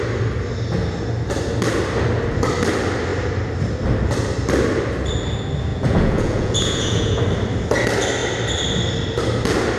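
Squash rally: the ball cracks off rackets, walls and floor roughly every half second to second, each hit echoing in the court. From about halfway through there are short squeaks of shoes on the wooden floor.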